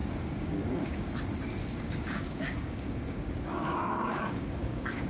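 Two puppies playing and scuffling, with scattered small clicks and a brief louder dog sound about four seconds in.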